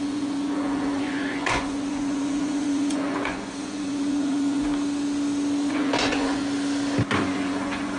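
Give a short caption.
Canister vacuum cleaner running with a steady hum and rush of suction, with a few sharp knocks.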